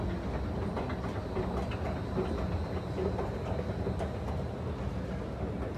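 Escalator machinery running steadily, with the rumble and rattling clatter of the moving steps echoing around a hard-surfaced station hall. Faint indistinct voices sound in the background.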